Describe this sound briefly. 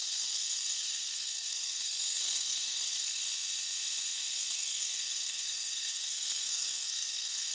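Angle grinder with a SHARK diamond rescue/utility blade running at full speed with a steady high whine.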